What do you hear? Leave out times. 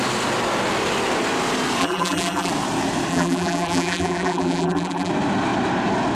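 A pack of hobby stock race cars running flat out around a dirt oval, their engines blending into one loud, steady drone.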